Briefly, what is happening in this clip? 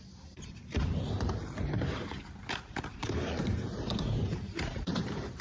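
Skateboard riding a quarter-pipe ramp.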